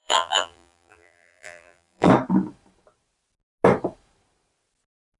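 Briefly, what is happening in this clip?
Dishes and cutlery clinking and knocking on a dining table as food is served and eaten: a few sharp clinks and knocks, mostly in quick pairs, with a couple of fainter ticks.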